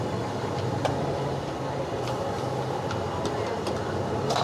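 Steady street noise with a low hum, a few light clicks, and one louder clatter near the end.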